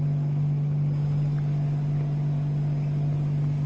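A steady, even low hum with nothing else over it.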